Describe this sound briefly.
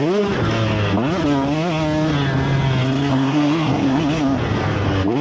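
KTM 150 SX's single-cylinder two-stroke engine under race load, heard from on the bike, its pitch climbing and dropping back over and over as the throttle is opened and rolled off around the track.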